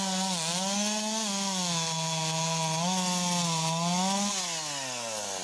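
Two-stroke chainsaw held at high revs while cutting a log, its pitch dipping briefly twice under load, then winding down near the end as the throttle is let off.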